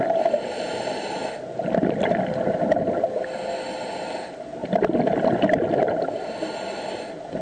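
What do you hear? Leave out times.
Scuba diver breathing through a regulator underwater.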